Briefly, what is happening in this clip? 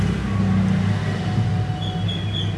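A steady low mechanical hum, like a machine or engine running, holds at an even level throughout.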